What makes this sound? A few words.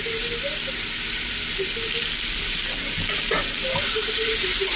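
frying pan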